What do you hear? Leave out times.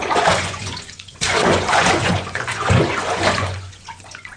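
Water running and splashing in a bathtub, in two stretches.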